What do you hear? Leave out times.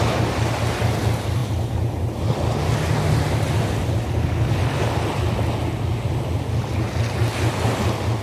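Sea waves breaking and washing onto the shore at night.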